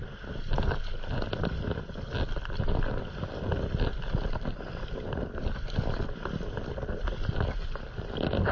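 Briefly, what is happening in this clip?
Stand-up paddleboard paddle strokes through calm sea water.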